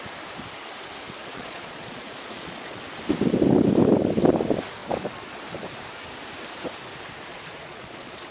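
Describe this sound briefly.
Small waves washing onto a sandy sea shore, with wind buffeting the microphone.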